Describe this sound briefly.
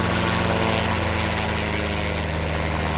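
Robinson R22 Beta helicopter's four-cylinder Lycoming piston engine and rotor running up on the ground.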